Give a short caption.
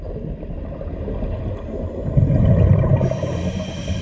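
A scuba diver breathing underwater through a regulator.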